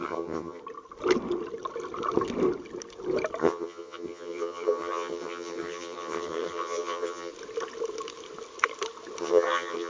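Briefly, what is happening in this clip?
Muffled underwater water noise picked up by a submerged action camera: sloshing and gurgling over a steady hum, with uneven swells and scattered clicks.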